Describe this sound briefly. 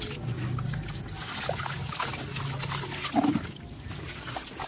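Wet sand-cement chunks squeezed and dipped by hand in a tub of muddy water: water sloshing and trickling, with gritty crackling as the soaked chunks crumble.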